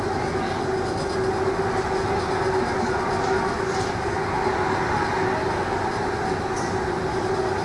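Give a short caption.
Steady drone of a passenger ferry's engines and onboard machinery heard from inside the ship.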